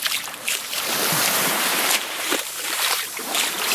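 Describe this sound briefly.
A bare foot kicking and splashing in shallow sea water, in a rapid string of splashes.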